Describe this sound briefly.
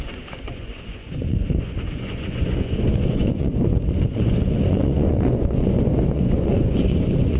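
Wind rumble on the microphone of a camera worn by a mountain biker riding fast downhill, mixed with the tyres running over a dry, stony dirt trail.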